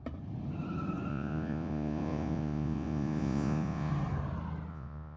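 Chevrolet Ramjet 350 small-block V8 in a 1933 Ford Victoria hot rod, driving past. The engine note grows louder as the car approaches, peaks about three and a half seconds in, then drops in pitch and fades as it pulls away.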